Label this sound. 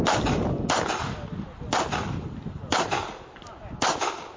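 pistol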